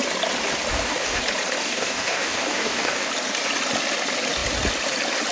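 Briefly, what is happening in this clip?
Small, shallow creek trickling and burbling over rocks: a steady water sound, with a few faint clicks scattered through it.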